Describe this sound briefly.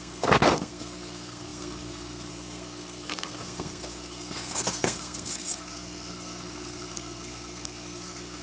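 Aquarium air stone bubbling and filter water running, over a steady hum.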